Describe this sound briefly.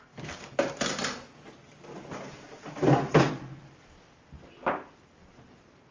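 Hard plastic weather-station parts and a cardboard box being handled and set down on a wooden table: irregular clatters, knocks and rustles in bursts.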